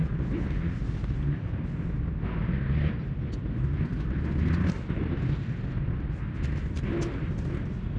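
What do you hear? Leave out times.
Mountain bike ridden over rough ground: a steady low rumble of wind on the microphone and tyres on the trail, with scattered clicks and rattles from the bike.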